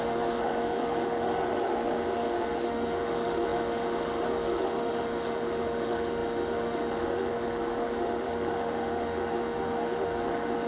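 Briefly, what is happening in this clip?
Drill press running at a steady speed, its number 7 tap drill bit boring into steel plate, with an even motor hum.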